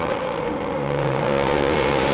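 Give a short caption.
Peterbilt semi truck's diesel engine running loud through straight-pipe exhausts while under way, its note stepping in pitch.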